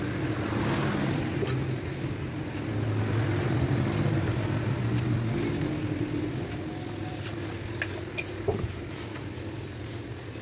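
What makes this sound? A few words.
rumble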